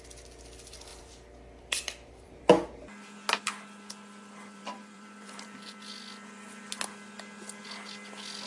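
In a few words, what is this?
scraping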